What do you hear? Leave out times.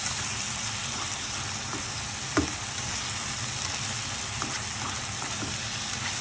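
Eggplant, onion and tomato sizzling steadily in a frying pan, with a few sharp clicks of a utensil against the pan.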